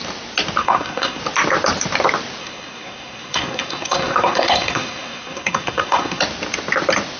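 Computer keyboard typing: faint, quick runs of keystrokes, with a pause of about a second partway through.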